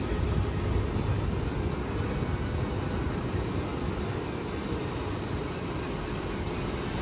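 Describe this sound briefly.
Steel roller coaster train running along its track and climbing the lift hill, a loud, steady rumble.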